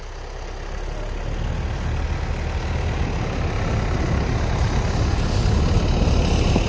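Mitsubishi Pajero's 4M41 3.2-litre turbodiesel running as the SUV drives slowly through deep snow, growing steadily louder as it comes closer.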